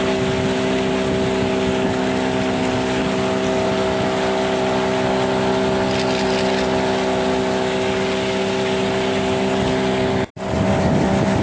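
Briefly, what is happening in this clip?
Outboard motor of a river boat running at a steady speed, a constant drone with water and wind rushing over the microphone.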